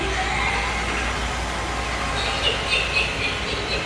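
Steady background din inside a large store: an even low hum and hiss, with a few faint high tones around the middle.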